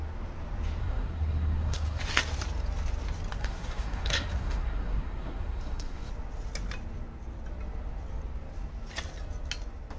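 Thin wooden kindling sticks knocking and clattering as they are laid into a small wood fire in a firebox: a few separate sharp knocks over a low steady rumble.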